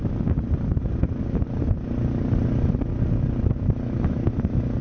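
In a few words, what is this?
motorcycle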